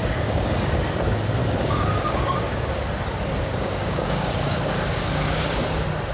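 Motorbike engine running steadily during a ride, with wind buffeting the microphone.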